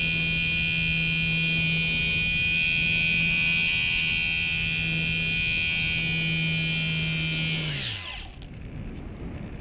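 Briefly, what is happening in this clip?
Electric motor and propeller of an Easy Glider RC model glider running steadily with a high whine.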